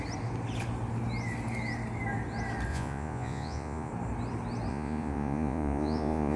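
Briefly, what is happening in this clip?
Birds chirping.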